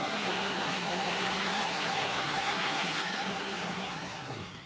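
Electric UTV driving under power: a steady electric drive-motor whine over a loud rushing noise that starts suddenly and fades out near the end.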